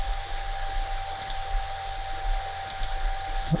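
A few faint computer mouse clicks over a steady background hiss with a thin, constant whine.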